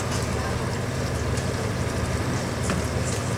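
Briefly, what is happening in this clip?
A steady, low engine rumble, typical of a fishing boat's diesel idling at the dock, with scattered light knocks and clicks as wire lobster traps are handled on deck.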